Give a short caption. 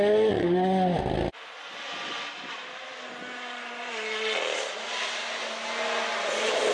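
WRC Rally1 cars' turbocharged engines at high revs passing on a gravel stage in several separate runs, the engine note dropping and climbing sharply with throttle and gear changes.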